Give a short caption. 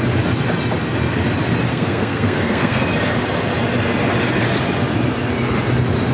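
Double-stack intermodal container cars of a freight train rolling past: a steady, loud rumble of steel wheels on rail, with clicking as the wheels cross rail joints. Now and then there is a faint high wheel squeal.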